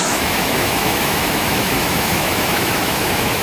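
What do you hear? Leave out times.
Steady rushing of fast-flowing flash floodwater: a wide, even noise with no pauses.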